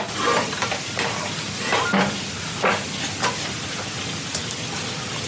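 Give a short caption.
Wooden knocks and light scraping as a heavy wooden table base is handled and set down on a round wooden tabletop. There are three sharp knocks.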